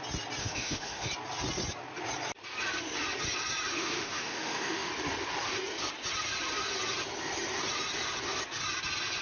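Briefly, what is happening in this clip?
Angle grinder with a thin abrasive cut-off disc running and cutting through the steel body of an old segmented diamond saw blade.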